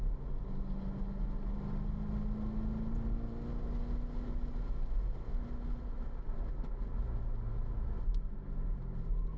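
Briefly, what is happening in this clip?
2015 Corvette Z06's supercharged 6.2-litre V8 heard from inside the cabin while lapping in third gear.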